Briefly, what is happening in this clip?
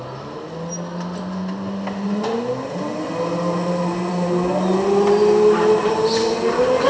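Electric go-kart motors whining as the karts pull away from the grid.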